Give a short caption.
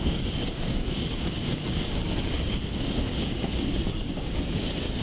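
Historic steam-hauled train running steadily along the track, heard from an open carriage window, with wind rushing over the microphone.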